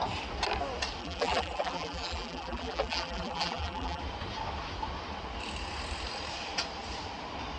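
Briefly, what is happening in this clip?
Construction-site and traffic noise: a steady background rumble broken by frequent irregular knocks and clanks.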